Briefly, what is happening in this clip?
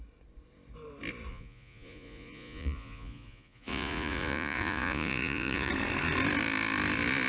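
Dirt bike engine revving and pulling hard, heard from the rider's helmet camera with wind noise.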